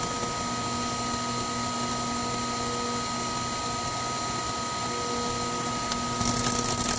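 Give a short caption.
Steady electrical hum and fan whir of a running desktop computer during a software install, several fixed tones over an even hiss.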